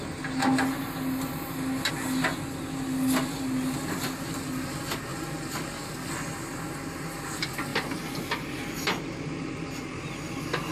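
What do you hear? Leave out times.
JCB backhoe loader's diesel engine running under load as the backhoe digs and swings, with repeated clanks and knocks from the bucket and boom and soil thudding into a trailer.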